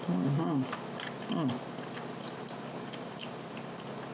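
Close-miked chewing with scattered short, sharp mouth clicks. Two brief hummed voice sounds come in the first two seconds, the second sliding down in pitch.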